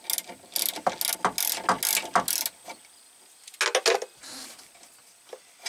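Ratchet wrench clicking quickly, about four clicks a second, as it works the clutch linkage adjusting nut on the rod; the clicking stops about three seconds in and comes back as a brief cluster a second later.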